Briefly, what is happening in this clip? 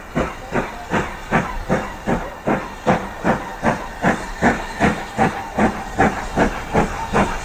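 BR Standard Class 4MT tank steam locomotive working a passenger train under power.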